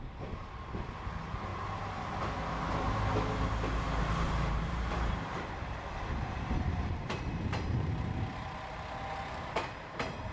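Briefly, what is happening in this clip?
KiHa 120 diesel railcar moving slowly through the station tracks.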